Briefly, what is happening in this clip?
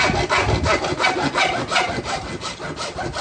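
Hacksaw cutting through white PVC drain pipe by hand in quick, even back-and-forth strokes.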